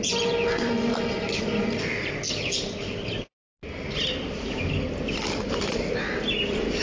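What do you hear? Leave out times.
Birds chirping and tweeting in short, scattered calls.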